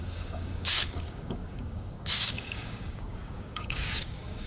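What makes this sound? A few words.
aerosol spray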